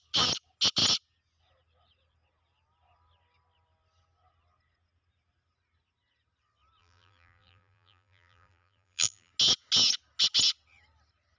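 Male black francolin calling from its cage: two bouts of loud, harsh, clipped notes, about four at the start and about five roughly nine seconds in. Faint chirping of other birds in between.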